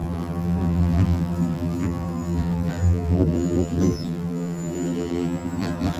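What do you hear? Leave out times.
Stationary city bus running at a standstill with a steady low hum.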